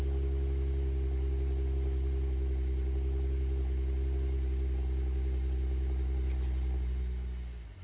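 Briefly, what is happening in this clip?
Toyota Crown S180 V6 started at the exhaust tailpipe: a brief crank.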